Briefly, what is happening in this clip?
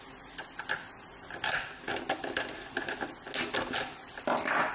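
Irregular metallic clicks and taps from a euro cylinder lock being handled and set in a small bench vise, with a few louder knocks.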